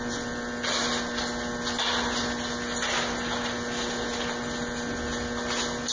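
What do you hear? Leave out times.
Steady electrical mains hum, with a few brief soft taps and knocks scattered through it.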